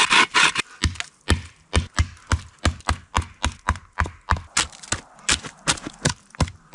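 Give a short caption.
Hand woodworking on a log: a steady run of sharp hatchet strikes chipping into the wood.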